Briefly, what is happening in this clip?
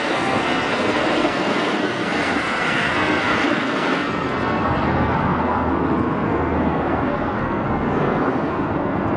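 Keikyu Line trains running past a level crossing whose warning signal is active: a continuous rumble of train and rail noise that swells and eases.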